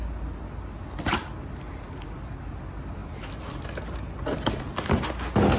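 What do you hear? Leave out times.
Plastic packaging rustling and crinkling as it is handled: a couple of brief rustles.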